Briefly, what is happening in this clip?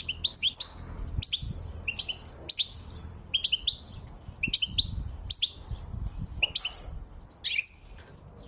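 Caged European goldfinch calling and singing.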